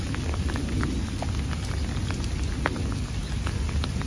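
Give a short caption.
Rain falling, with many scattered raindrops ticking irregularly close by, over a steady low rumble.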